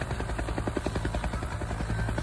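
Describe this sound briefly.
Bell UH-1 'Huey'-type turbine helicopter running steadily on the ground, its main rotor beating a fast, even blade chop over the engine whine.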